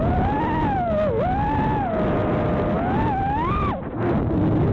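FPV quadcopter's brushless motors whining, the pitch rising and falling with the throttle and dropping sharply twice as the pilot chops and punches the throttle, over a low rumble.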